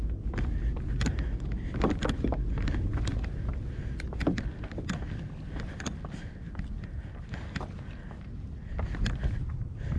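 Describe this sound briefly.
Wind buffeting the microphone in a steady low rumble, with many sharp knocks and scrapes of footsteps on loose riprap rocks.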